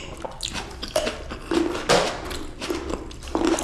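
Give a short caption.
Close-miked chewing and biting of fresh black grapes, with many short juicy pops and crunches as the grapes are bitten and burst.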